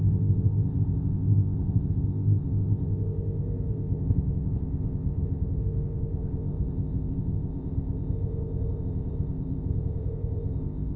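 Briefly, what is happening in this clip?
Airliner cabin noise in flight: a steady low roar of engines and airflow.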